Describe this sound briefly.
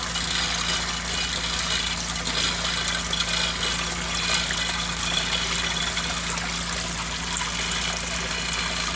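Basement sump pump running with a steady low hum while groundwater pours from the drain-tile pipe into the pit.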